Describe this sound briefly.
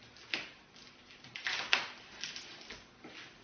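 A large cardboard box being handled and opened: scattered scrapes, rustles and knocks of cardboard and packing.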